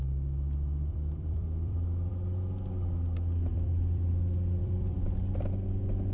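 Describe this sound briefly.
Hummer H3 engine and road noise heard inside the cabin while driving.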